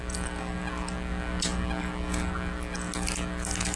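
Eating sounds: chewing and biting food, with short crisp clicks, one about one and a half seconds in and a quick run of them near the end, over a steady low hum.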